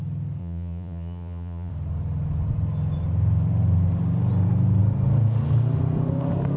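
2019 Subaru WRX STI's turbocharged flat-four, warm and running through a freshly installed Invidia R400 cat-back exhaust, as the car drives up toward and past the listener. The low engine note grows louder from about one and a half seconds in and is loudest a little past the middle.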